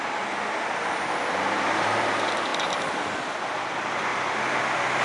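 Steady vehicle running noise outdoors, a continuous rushing hum with a faint low engine drone underneath, growing slightly louder toward the end.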